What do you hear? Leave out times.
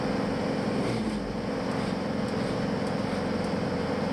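Camper van's engine and road noise heard from inside the cab while driving, a steady drone.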